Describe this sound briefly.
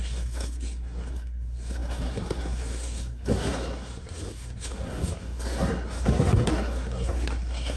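Dried baking soda chunks being squeezed and crumbled between fingers over a metal mesh strainer: dry, crunchy crackling and powdery rubbing.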